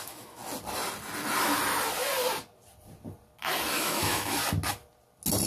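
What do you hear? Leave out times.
Large fabric shears cutting through crepe fabric, the blades rasping through the cloth with rustling fabric, in two long stretches with a short pause between.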